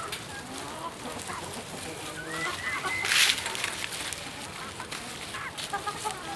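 Chickens clucking in short, bending calls, with light knife taps on a wooden cutting board as fresh herbs are chopped. A brief rustling hiss about three seconds in is the loudest moment.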